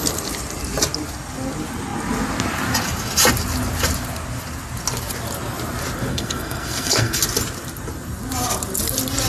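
Hands setting a marinated whole chicken onto a perforated aluminium steamer tray: soft handling and rustling noises with a few knocks against the metal. One sharp knock comes about three seconds in, and the loudest about six and a half seconds in.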